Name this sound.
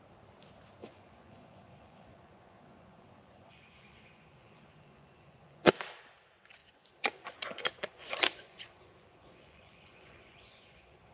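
air rifle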